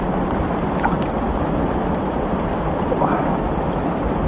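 Steady rain falling on shallow pond water, with a few small drips and splashes.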